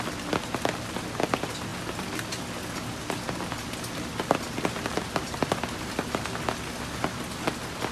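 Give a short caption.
Steady rainfall: an even hiss with many irregular, sharp drop taps.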